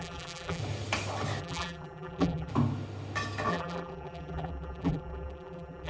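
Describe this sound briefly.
A flat spatula stirs chicken curry in a wide metal pot, scraping and knocking against the metal while the curry sizzles. The ground coconut masala has just gone in and is being mixed through. A steady low hum runs underneath.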